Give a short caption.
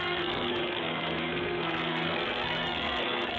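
Electric T-REX 700 radio-controlled helicopter running loudly: a steady hum from its electric motor and rotor with a heavy rush of blade noise, its pitch shifting slightly as it flies.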